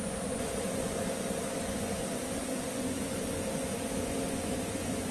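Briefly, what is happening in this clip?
Steady hum and whir of an inverter MIG welding machine's cooling fan, idling with no arc struck, with a faint high whine above it.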